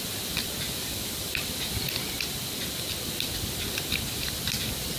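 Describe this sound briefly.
Small, sharp metallic clicks at irregular intervals as a lock pick works the spool and serrated pin tumblers of a Sesamee padlock under tension, the pins setting and slipping.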